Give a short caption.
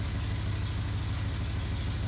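1978 Chevy K10's 350 small-block V8 starting on its newly replaced starter.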